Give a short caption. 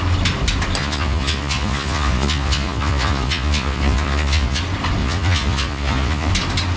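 Belt-driven stone flour mill (atta chakki) running and grinding grain: a steady low drone with a constant fine clatter.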